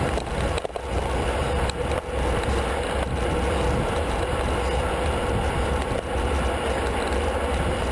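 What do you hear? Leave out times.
Wind rushing over the microphone of a bicycle-mounted camera at race speed, a steady low rumble, mixed with the rolling noise of the road bikes in the pack.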